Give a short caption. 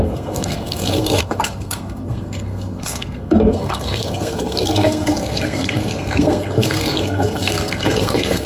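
Water running from a bathroom mixer tap into the sink.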